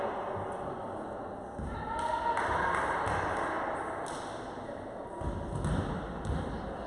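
Scattered dull thuds of volleyball play echoing in a large sports hall: the ball being struck or bouncing and players' feet on the wooden court. A few brief shouts from players come in about one and a half seconds in.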